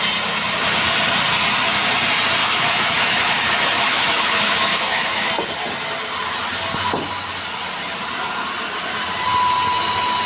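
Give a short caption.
Sawmill saw running and cutting through a barkless meranti beam: a steady whine with a harsh hiss.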